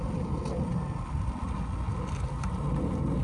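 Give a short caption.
Hobby Plus CR18-P EVO Pro small-scale RC rock crawler's electric motor and gears whirring as it crawls slowly up a boulder.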